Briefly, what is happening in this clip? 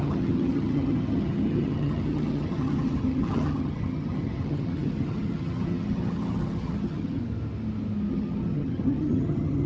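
Alexander Dennis Enviro200 single-deck bus heard from inside the saloon: its diesel engine and Voith automatic gearbox pulling, the engine note dropping and rising several times as the bus changes speed.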